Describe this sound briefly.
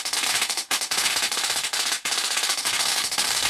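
Drozd Blackbird full-auto BB gun firing a long unbroken stream of rapid shots, the BBs smacking into and shattering the targets.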